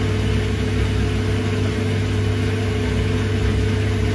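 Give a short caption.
Bosch Series 6 i-dos front-loading washing machine running mid-wash: a steady motor hum as the drum turns the wet laundry at an even speed.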